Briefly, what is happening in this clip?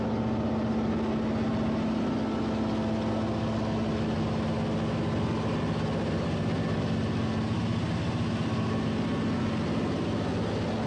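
Belt-driven wood sawdust machine running steadily while grinding wood into sawdust: a loud, constant hum with a dense grinding noise over it.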